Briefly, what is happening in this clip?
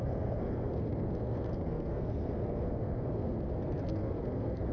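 Motorcycle engine running at steady road speed under heavy wind rush on the microphone.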